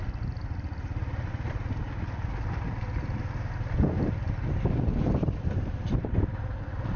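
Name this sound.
motorcycle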